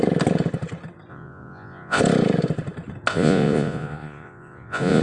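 New Stihl two-stroke chainsaw being pull-started: four pulls, each making the engine sputter for about a second before it dies, without catching.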